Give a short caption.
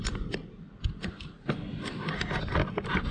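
Wooden pestle knocking and scraping in a clay mortar, with repeated irregular dull thuds, as green beans and chilies are bruised in the sauce.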